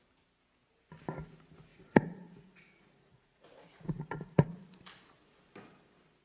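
Scattered, irregular knocks and thumps with quiet gaps between them. The sharpest comes about two seconds in, and a quick cluster of three follows near the middle. Each leaves a short low ring, the sound of handling or bumping picked up through the hall's microphone.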